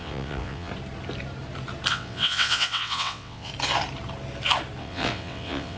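A crisp puffed kerupuk cracker being bitten and chewed: a burst of crackly crunching about two seconds in, followed by a few separate crunches as it is chewed.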